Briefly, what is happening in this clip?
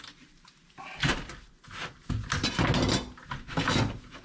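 Kitchen knife scraping the scales off a Korean rockfish in a series of rasping strokes, with knocks as the fish and blade bump the plastic basket.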